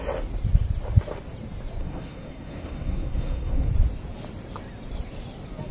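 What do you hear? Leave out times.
Farmyard ambience: irregular low rumbles and knocks from livestock and handling around the shed.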